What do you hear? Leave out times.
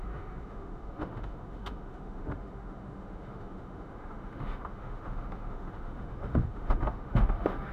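Car cabin noise.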